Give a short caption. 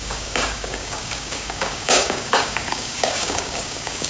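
Scissors snipping at the seal of a cardboard box, with cardboard crinkling, scraping and tearing as the box lid is worked open.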